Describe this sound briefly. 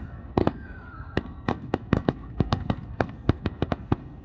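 Fireworks display.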